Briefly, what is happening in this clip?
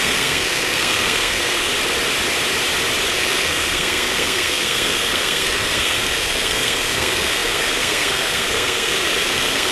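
Racing go-kart's small engine running hard from an on-board camera, so loud that the recording is overloaded and distorted.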